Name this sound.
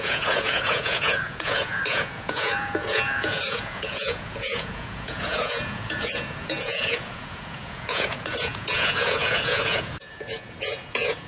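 spoon scraping pan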